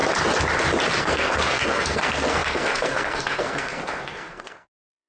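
Audience applauding, a dense patter of many hands clapping that fades and then cuts off suddenly near the end.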